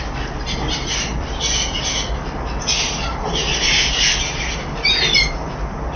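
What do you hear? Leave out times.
Gulls calling.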